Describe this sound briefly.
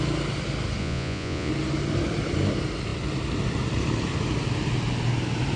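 Motorbikes and cars driving through a flooded road: small engines running steadily, with tyres splashing and sloshing through the water.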